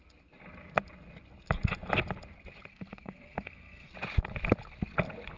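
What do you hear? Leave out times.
Noise aboard a sport-fishing boat at sea.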